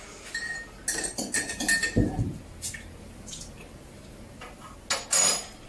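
Mug and spoon clinking and knocking on a kitchen countertop while a hot drink is made. A cluster of small clinks and taps comes in the first two seconds, a few light ticks follow, and a louder ringing clatter comes about five seconds in.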